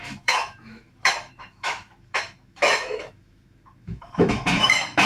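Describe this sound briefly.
Kitchen dishes and utensils clinking and clattering as they are handled and set down on a counter: a string of separate knocks.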